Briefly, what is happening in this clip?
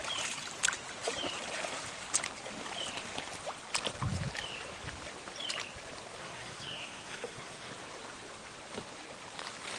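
Kayak paddling on a shallow river.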